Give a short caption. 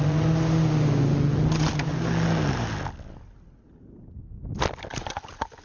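Quadcopter's four SunnySky 2212 brushless motors and 9x5 propellers buzzing at flight power, their pitch wavering.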